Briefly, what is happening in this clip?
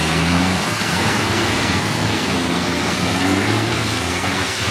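Several racing trucks' diesel engines running hard through a corner, their engine notes climbing and dropping in steps.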